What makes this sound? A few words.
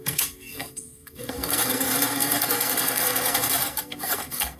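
sewing machine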